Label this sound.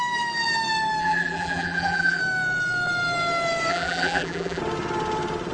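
siren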